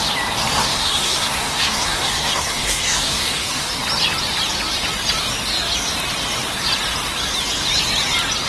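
Several small birds chirping and singing over a steady outdoor hiss, with one sharp click about two and a half seconds in.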